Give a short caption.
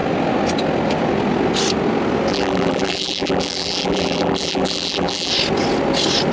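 Wood lathe motor running with a steady hum.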